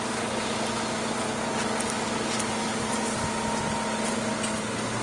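Mobile crane's engine running, a steady hum with a constant low drone.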